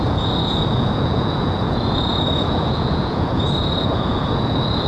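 Evening insect chorus of crickets: a steady high-pitched trill that swells and fades, over a low even hiss.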